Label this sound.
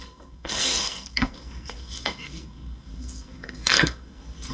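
cutlery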